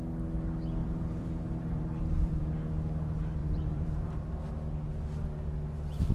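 Vehicle engine idling, a steady hum at one pitch. Near the end, wind buffets the microphone.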